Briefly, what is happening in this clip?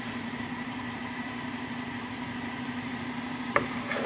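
A steady low mechanical hum, like a kitchen fan or appliance running, under the clink of a metal ladle against the soup pot and bowl.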